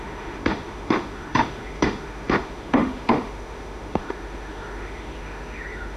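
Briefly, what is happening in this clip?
A chickadee pecking.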